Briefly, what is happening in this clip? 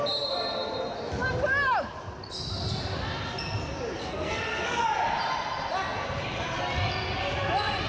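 Gymnasium crowd noise during a basketball game: many voices shouting and calling, with a basketball bouncing on the hardwood court and short sneaker squeaks, all echoing in a large hall.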